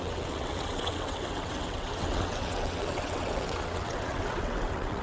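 Stream water running steadily below the footbridge, an even rushing with no break.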